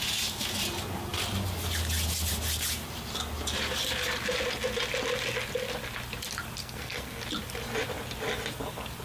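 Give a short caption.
A person eating close to the microphone: crunching and chewing food.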